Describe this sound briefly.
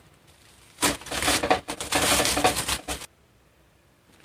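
Charred, dry sal leaves crackling and rustling as a fire-roasted leaf packet is pressed and unwrapped by hand on a bamboo tray. A few scattered single crackles come first.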